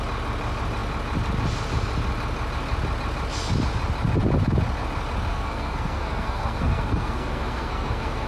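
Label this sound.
concrete pump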